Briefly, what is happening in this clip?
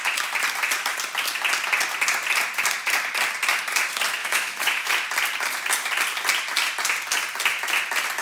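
A roomful of seated people clapping their hands in steady, unbroken applause, many claps overlapping.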